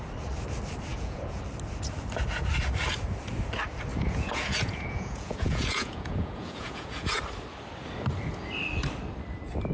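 Kitchen knife slicing lamb testicles on a bamboo cutting board: the blade cuts through and knocks against the wood in irregular taps, with several sharper knocks past the middle.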